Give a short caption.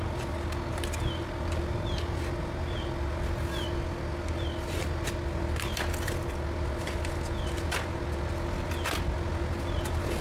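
A steady motor hum runs throughout, with scattered knocks and taps.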